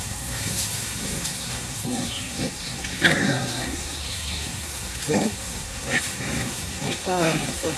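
Puppies play-fighting, giving short growls, a few at first and more often in the second half.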